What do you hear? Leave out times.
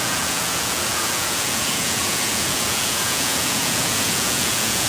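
Steady rushing hiss of falling water from a rainforest set's waterfall or rain effect.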